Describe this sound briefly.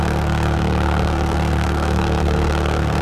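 Harley-Davidson Twin Cam V-twin engine and exhaust heard from the rider's seat at highway speed.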